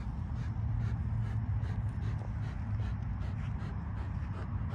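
American XL bully panting and snorting while tugging on a flirt pole rope, over a steady low rumble.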